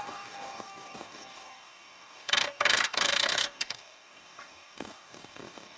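MIG welder arc crackling in short tack-weld bursts on thin sheet steel: one burst of about a second near the middle and a brief one later, with light clicks in between.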